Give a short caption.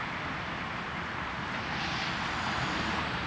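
Steady outdoor background noise of distant road traffic, holding at an even level, with a few faint short pitched sounds scattered through it.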